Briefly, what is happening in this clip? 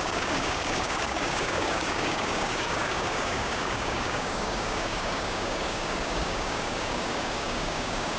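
Water rushing steadily: a small waterfall pouring into a rock pool and a shallow stream running over rocks.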